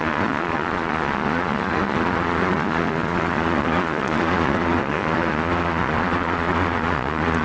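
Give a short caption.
Steady loud outdoor noise over a soccer pitch.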